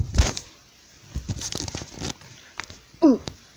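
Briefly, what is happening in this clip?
Stuffed animal toys being handled and knocked about close to the microphone.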